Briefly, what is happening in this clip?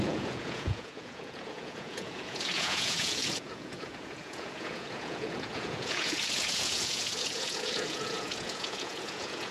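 Sea washing past the hull of a sailboat under way, with wind.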